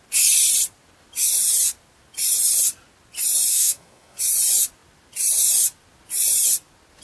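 Aerosol spray can of clear lacquer hissing in eight short bursts, about one a second and each just over half a second long, with silence between.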